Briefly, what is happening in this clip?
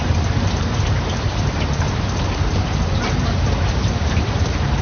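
Steady rain falling on broad grapevine leaves: an even hiss scattered with many small drop ticks, over a constant low rumble.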